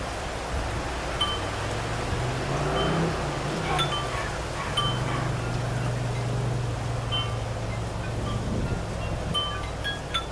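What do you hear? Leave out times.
Wind chimes tinkling irregularly, single light rings at several pitches scattered all through, with a low drone underneath for about the first two-thirds.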